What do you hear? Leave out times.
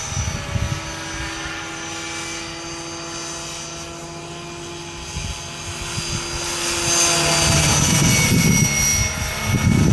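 Electric Gaui Hurricane 425 RC helicopter flying with 465-size rotor blades. The rotor noise comes with a steady high motor and gear whine, growing louder and fainter as it passes.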